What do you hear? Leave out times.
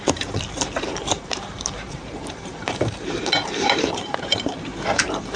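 Close-miked eating sounds: crisp bites and chewing of fresh green onion and other food, with wet mouth clicks and smacks coming irregularly.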